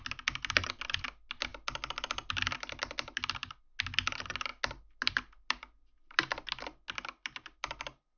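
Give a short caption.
Typing on an IQUNIX F97 Hitchhiker mechanical keyboard with stock TTC ACE linear switches and PBT KDA-profile keycaps.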